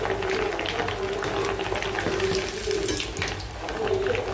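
Masala-coated fish pieces frying in hot oil: a steady sizzling, dotted with sharp crackles and pops from the oil.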